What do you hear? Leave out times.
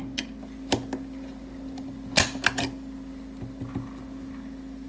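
Big-bore .50 Krater cartridges being pressed one at a time into a double-stack AR-10 magazine.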